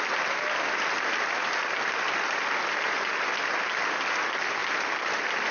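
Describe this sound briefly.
A large crowd giving a sustained standing ovation, clapping steadily throughout, with a few faint voices mixed in.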